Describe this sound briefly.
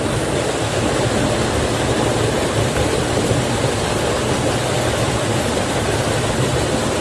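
Small waterfall splashing steadily into a rocky pool, an even rushing of water.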